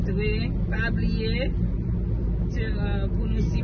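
Steady low rumble of a moving car heard inside the cabin: engine and road noise. Short snatches of a voice come over it a few times.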